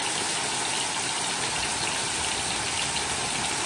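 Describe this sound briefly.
Rain falling steadily during a thunderstorm, an even hiss with no thunderclap.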